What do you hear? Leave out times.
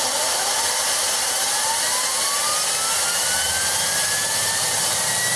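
Holset HE500VG turbocharger spinning up on an air-driven test bench at minimum flow.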